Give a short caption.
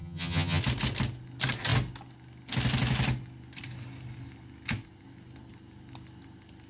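Olympia electric typewriter's mechanism running on its motor.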